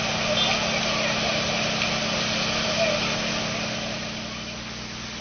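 Street background noise: a steady hum of distant traffic with indistinct voices, which drops to a quieter indoor hush about two thirds of the way through.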